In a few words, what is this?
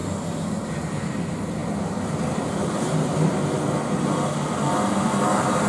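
go-kart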